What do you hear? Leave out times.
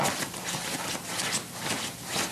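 Corgi puppy digging at a fabric dog bed with her front paws.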